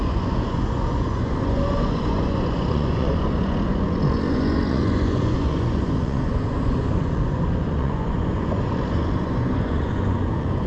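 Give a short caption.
Road traffic passing close by at a busy city junction: car engines and tyres.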